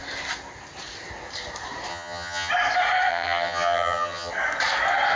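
A rooster crowing, starting about two and a half seconds in.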